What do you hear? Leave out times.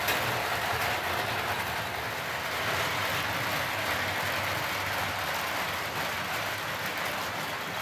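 Model trains running on a layout.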